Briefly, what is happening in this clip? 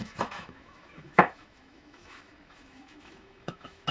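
Kitchen knife cutting through a lemon and knocking onto a wooden cutting board.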